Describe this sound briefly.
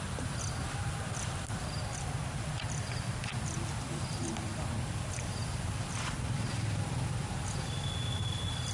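Insects chirping in short, evenly repeated high calls over a steady low rumble.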